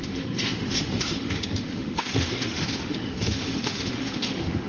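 Badminton rally: a quick, irregular series of sharp racket strikes on the shuttlecock, over the steady low noise of an arena crowd.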